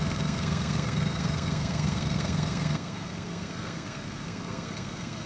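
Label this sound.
fire engine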